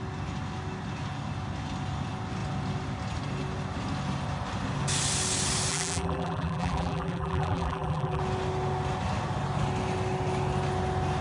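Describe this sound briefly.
Diesel freight locomotive running and slowly growing louder.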